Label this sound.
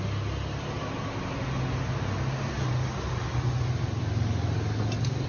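vehicle engine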